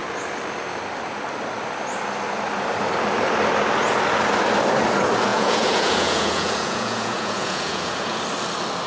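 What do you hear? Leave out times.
A vehicle passing by.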